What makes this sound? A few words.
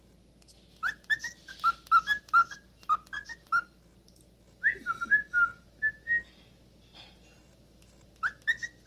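cockatiel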